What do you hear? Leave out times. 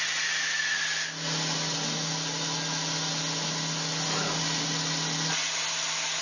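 CNC milling machine cutting a metal part with an 8 mm chamfer mill: a steady hiss over a low spindle hum.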